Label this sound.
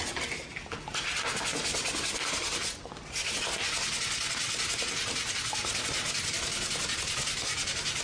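sandpaper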